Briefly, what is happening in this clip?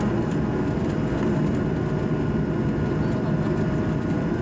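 Cabin noise inside an Airbus A220-300 as it taxis slowly on the runway: its Pratt & Whitney PW1500G geared turbofans run steadily at low power under a broad rumble, with a few faint thin whining tones and no spool-up.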